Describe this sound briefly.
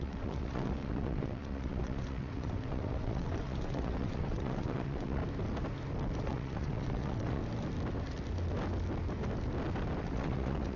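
Loud wind buffeting a phone's microphone in an open-top convertible on the move, with the car's engine and road noise underneath.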